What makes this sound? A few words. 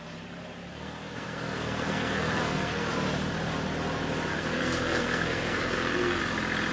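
tractor engine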